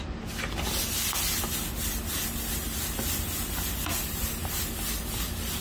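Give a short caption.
Granulated sugar pouring from a bag onto diced nectarines in a pot.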